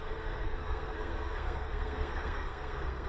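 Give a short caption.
Kubota M6040SU tractor's diesel engine running steadily under load while it pulls a disc plough through the soil.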